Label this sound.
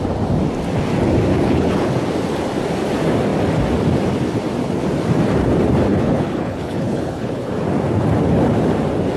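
ocean waves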